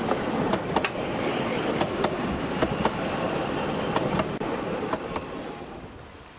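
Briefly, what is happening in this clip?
Narrow-gauge railway coaches rolling past close by: a steady rumble of wheels on rails with irregular sharp clicks from the rail joints.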